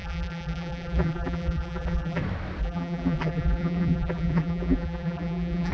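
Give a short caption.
Steady low hum with handling noises.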